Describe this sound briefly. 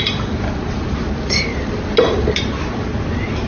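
Kitchen clatter of a glass oil bottle and a small measuring spoon against a mixing bowl: a few separate sharp clinks.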